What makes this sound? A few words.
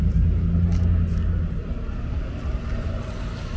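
car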